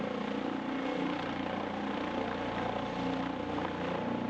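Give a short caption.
Eurocopter EC155 twin-turbine helicopter running steadily and loud, rotor noise with a thin steady whine above it.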